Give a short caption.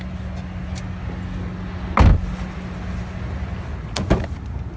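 A car door shuts with one heavy thump.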